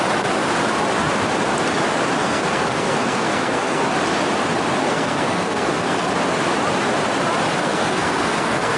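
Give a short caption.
Steady rush of water from a partly frozen waterfall.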